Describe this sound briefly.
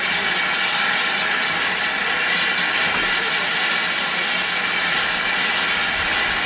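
LSWR T3 class steam locomotive No. 563, a Victorian 4-4-0, standing with steam hissing steadily and loudly.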